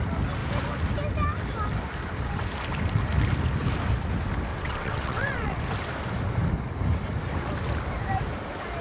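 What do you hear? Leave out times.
Wind buffeting the camcorder microphone in gusts, over the distant drone of a jet ski's engine running across the water.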